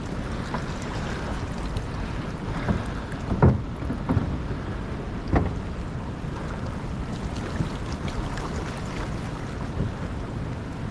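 Steady wind noise on the microphone aboard a small aluminium fishing boat on the river, with two sharp knocks about three and a half and five and a half seconds in.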